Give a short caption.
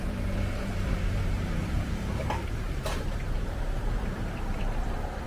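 Oil bubbling and sizzling in a large wok as battered banana fritters deep-fry, over a steady low rumble.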